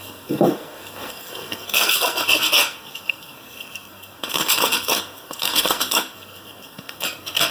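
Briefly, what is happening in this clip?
Utility knife scraping splinters off a small wooden end-cut block, in several clusters of short, quick strokes.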